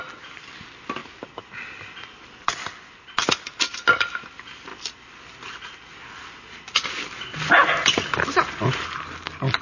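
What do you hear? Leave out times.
A small hatchet knocking into short birch offcuts on a wooden chopping block, splitting them into kindling. The knocks come singly and at uneven gaps, with quiet spells between them.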